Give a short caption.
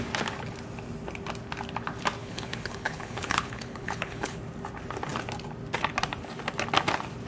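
Plastic one-gallon Ziploc bag crinkling and crackling in irregular bursts as it is pressed flat to squeeze the air out and its zipper seal is pressed shut.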